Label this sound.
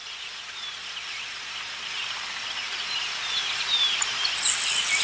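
birds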